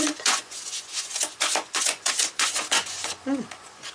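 A deck of chakra oracle cards being shuffled by hand: a run of quick, irregular card clicks and flicks.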